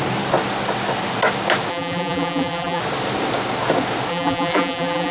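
Small sharp metallic clicks of a hook pick and tension wrench working the pins of a Sargent lock cylinder during single-pin picking: a close pair about one and a half seconds in and a louder single click near the end, with a few fainter ticks between.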